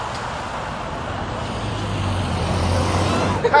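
Street traffic noise with a motor vehicle's low engine rumble growing louder through the middle. Just before the end a crowd starts chanting "China".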